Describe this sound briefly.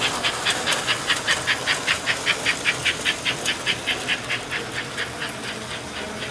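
American Flyer S-gauge Northern steam locomotive running around the track.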